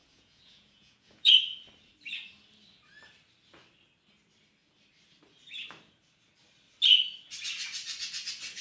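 Budgerigars calling: a few short, sharp chirps spaced out over several seconds, then near the end a loud chirp followed by about a second and a half of fast, rippling chatter.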